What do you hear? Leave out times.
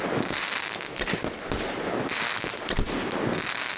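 Fireworks going off.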